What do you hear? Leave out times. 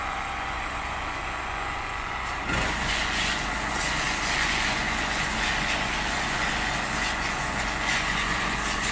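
Pressure washer running steadily as a car is washed, its motor note and spray hiss shifting a few times.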